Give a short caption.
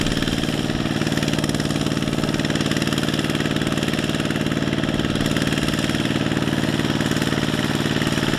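Two-wheel walking tractor's single-cylinder diesel engine running steadily while it pulls a loaded trailer.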